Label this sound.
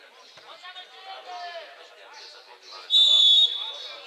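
whistle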